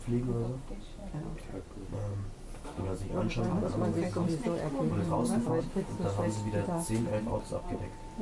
train from munich to rosenheim, passengers
passengers talking in the train, especially two army conscripts reflecting on their work. recorded june 6, 2008. - project: "hasenbrot - a private sound diary"
Vaterstetten, Germany